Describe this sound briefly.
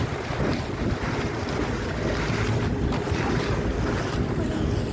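Wind buffeting the microphone over water splashing and rushing past the hull of a small boat under way.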